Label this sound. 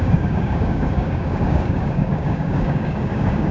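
freight train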